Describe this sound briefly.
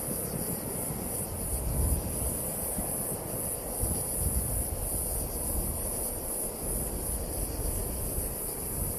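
Distant rumble of an Airbus A321-211's CFM56 jet engines on final approach, low and uneven, with a steady high-pitched insect buzz over it.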